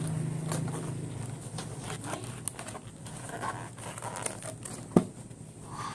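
Paperboard takeaway meal box being opened and handled, with a plastic fork crinkling in the hands: scattered rustles and light clicks, and one sharp click about five seconds in.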